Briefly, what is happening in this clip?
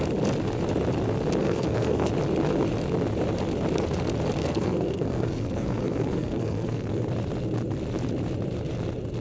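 Inside the cabin of a Cirrus light aircraft landing: the piston engine runs steadily at low throttle.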